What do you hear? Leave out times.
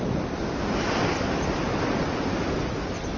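Ocean waves and wind.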